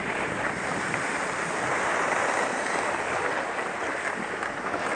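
Skis sliding and scraping over packed snow: a steady, even hiss.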